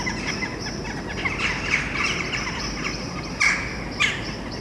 This is the daily ritual of Jackdaws gathering before going to sleep.
22 March 2015, ~19:00